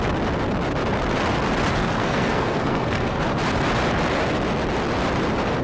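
Wind buffeting the phone's microphone: a loud, steady rushing noise with no break.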